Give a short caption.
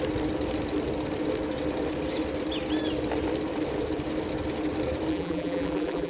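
Bicycle rolling along an asphalt road: a steady mechanical hum with road noise that holds at an even pitch and level throughout.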